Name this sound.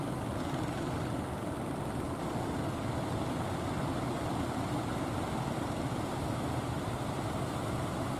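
boat engine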